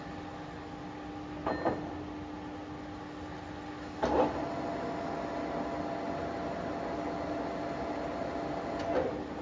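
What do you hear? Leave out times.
Tarnow TUJ50M centre lathe running with its spindle turning, a steady hum and whine from the headstock gearing.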